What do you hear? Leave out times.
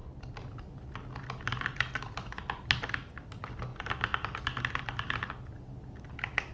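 Typing on a computer keyboard.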